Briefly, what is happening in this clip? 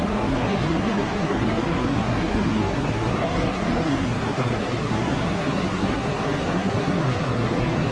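Steady, even rush of surf breaking along a long beach.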